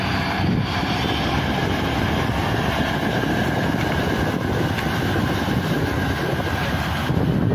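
Steady engine noise of the Barcelona VA passenger ferry, mixed with rushing, splashing water along its hull as it pulls away from the quay.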